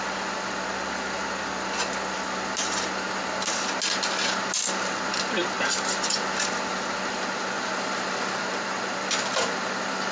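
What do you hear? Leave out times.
Light clinks and clatter of hardware being handled on a workbench.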